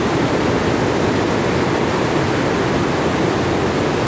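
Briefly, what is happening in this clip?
Steady, unbroken rushing noise of flowing water.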